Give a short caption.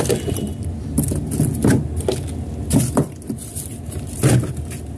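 Frozen blocks of bagged ice knocking and scraping against one another and the frosted freezer wall as they are slid aside by hand.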